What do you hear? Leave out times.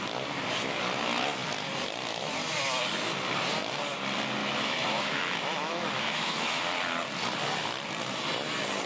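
Several motocross bikes racing together, their engines revving up and down over one another as they come through a sandy corner.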